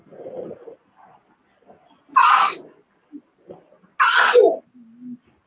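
A person sneezing twice, about two seconds apart.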